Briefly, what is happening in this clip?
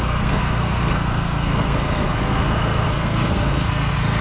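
A motor vehicle's engine running steadily at an even cruising speed, with road and wind noise, heard from on board the moving vehicle.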